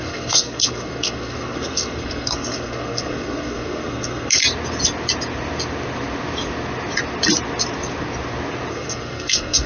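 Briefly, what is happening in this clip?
A deck of tarot cards shuffled by hand.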